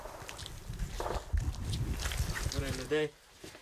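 Hurried footsteps through dry undergrowth, with irregular low thumps and rustling as the ground is crossed on foot. A man's voice says a few words about three seconds in, then the sound drops away.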